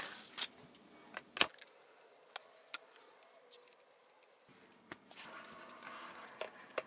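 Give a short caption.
Metal bar clamps and F-clamps clattering and clicking as they are set and tightened down on wooden cauls over a veneer glue-up.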